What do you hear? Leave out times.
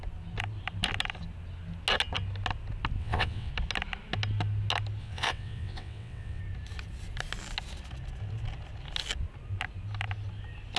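Camera handling noise: irregular sharp clicks and knocks over a low rumble.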